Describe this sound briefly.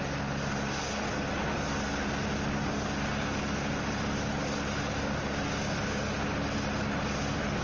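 AgustaWestland AW109 twin-turbine helicopter running on the pad with its main rotor turning: a steady rotor thrum under a thin high turbine whine.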